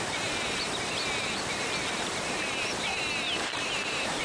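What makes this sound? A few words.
animal calls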